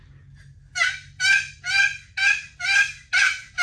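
Wooden turkey box call worked back and forth to make a hen turkey yelp: a run of about eight short, evenly spaced notes, beginning about a second in.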